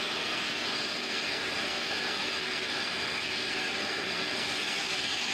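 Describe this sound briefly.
Holztek CNC nesting router running over a board panel.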